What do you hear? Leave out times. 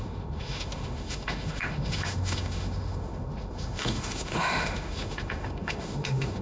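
Small hand tool clicking and scraping irregularly as it works at the hidden 10 mm bolts of an automatic gearbox oil pan.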